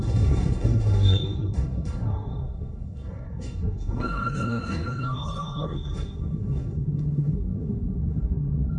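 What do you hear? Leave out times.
Elevator car running with a rumbling hum and a few short high beeps.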